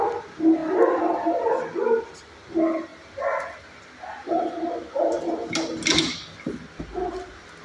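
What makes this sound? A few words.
dog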